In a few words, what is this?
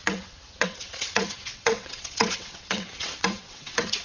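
machete chopping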